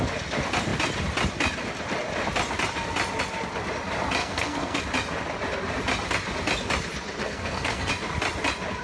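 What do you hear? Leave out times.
Indian Railways express passenger train passing close by at speed.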